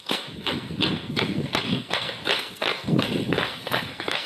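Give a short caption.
Footsteps of a group of people jogging on concrete, a quick, steady patter of many overlapping footfalls.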